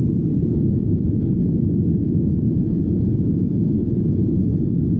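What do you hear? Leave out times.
Steady low rumble of engine and airflow noise inside the cabin of a Boeing 737-800 climbing after takeoff, its CFM56-7B engines under climb power. The level stays even throughout.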